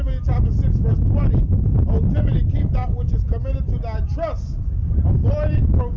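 A man's voice speaking loudly and indistinctly over a heavy, constant low rumble of wind buffeting the microphone.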